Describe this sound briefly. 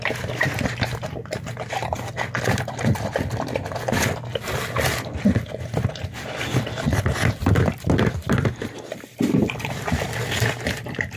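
A dog eating a soft meal of chicken and rice from a clear plastic tub, licking and smacking wetly at the scattered grains in a fast, irregular patter of clicks.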